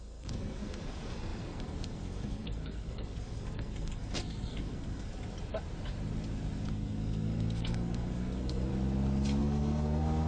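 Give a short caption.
Road traffic recorded by a car's dashcam.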